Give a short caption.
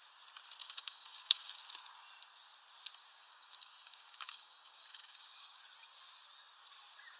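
Great tit bathing in a shallow plastic tub of water, splashing and fluttering its wings in short bouts, with water drops pattering and ticking.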